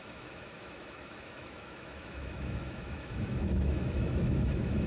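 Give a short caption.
Rolling thunder.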